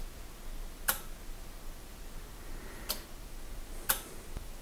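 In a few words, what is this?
relay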